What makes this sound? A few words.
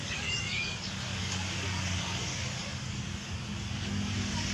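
engine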